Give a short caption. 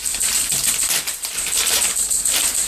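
Clear plastic bag crinkling and crackling as a boxed unit is worked out of it by hand, with several sharp crackles spread through.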